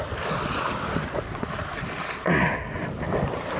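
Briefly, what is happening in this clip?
Wind buffeting the phone's microphone over the wash of waves, with the phone rubbing against a coat as it is carried during a rock scramble.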